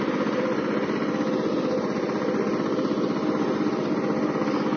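Power tiller's single-cylinder diesel engine running steadily under load as it puddles a flooded paddy field, with a fast, even beat.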